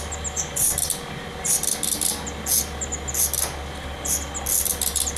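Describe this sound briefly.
Black redstart nestlings begging in the nest as a parent comes to feed them.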